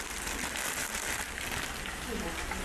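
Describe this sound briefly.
Marinated lamb and sausages sizzling on a hot grill: a dense, steady crackle with many small pops.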